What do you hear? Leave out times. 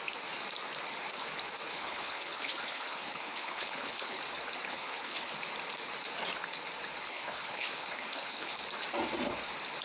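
Steady rain falling, with many small drop ticks in a continuous hiss.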